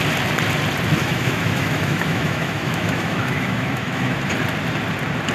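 Heavy rain falling steadily, a constant hiss with scattered small drop clicks, over a steady low rumble.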